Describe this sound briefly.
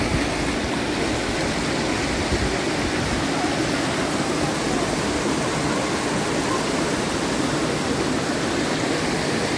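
Steady rush of flowing water, like a stream.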